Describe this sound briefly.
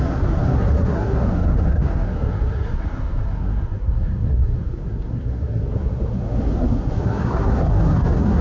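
Sea waves breaking on a pebble beach and washing back over the stones.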